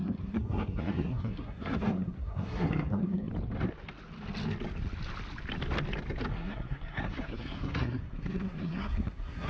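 Wind buffeting the microphone of a camera fixed in a small sailing dinghy, with water splashing and slapping against the hull in choppy water, coming in repeated surges.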